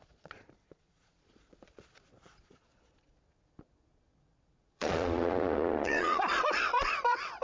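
An exploding target set off by a shot from a 5.56mm AR-15: one sudden, very loud boom about five seconds in that dies away over about a second, followed by a voice.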